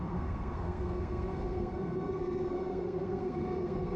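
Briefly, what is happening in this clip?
Transperth electric multiple-unit train running through the station without stopping. Steady running noise.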